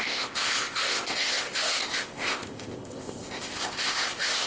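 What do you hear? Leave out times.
A power drill bores a starter hole through plywood and winds down.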